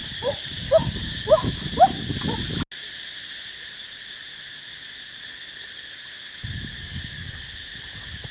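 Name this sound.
frog chorus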